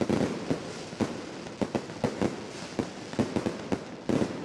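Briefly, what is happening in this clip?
Professional fireworks display.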